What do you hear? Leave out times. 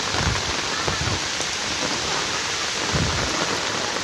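Steady monsoon rain falling on wet ground and puddles, an even hiss throughout, with a few short low thumps.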